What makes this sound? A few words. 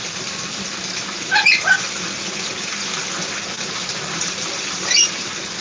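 lory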